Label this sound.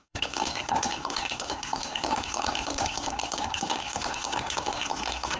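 spoon in mug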